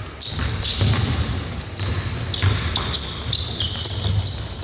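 Basketball game on a hardwood court: a ball bouncing with dull thuds, and sneakers squeaking in short, high chirps as players cut and stop.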